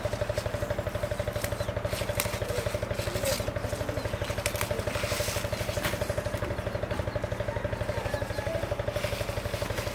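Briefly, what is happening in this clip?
Steady engine hum with a fast, even pulse, running without change. On top, light crackles and snaps of leafy stems and leaves being picked by hand.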